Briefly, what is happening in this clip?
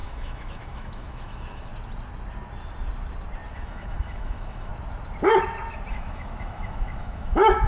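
A dog barking.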